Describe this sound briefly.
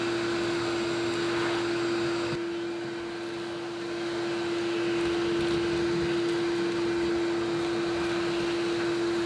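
Ridgid shop-vac running with a steady high hum as its hose nozzle sucks up dust and debris.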